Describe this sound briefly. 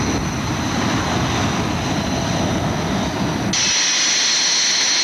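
SEPECAT Jaguar jets' twin Rolls-Royce Turbomeca Adour turbofans running on the ground.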